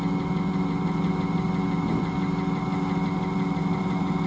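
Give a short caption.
Claas Jaguar 980 self-propelled forage harvester running while chopping maize.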